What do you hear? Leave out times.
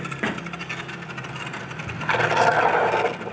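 Bamboo poles being handled on concrete.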